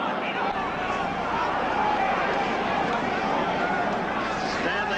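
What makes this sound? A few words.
crowd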